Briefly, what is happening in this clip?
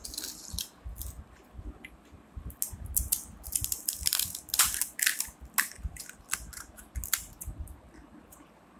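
Crisp phuchka (pani puri) shells cracking as fingers poke through them, and crunching as they are eaten, in scattered bursts of sharp crackles.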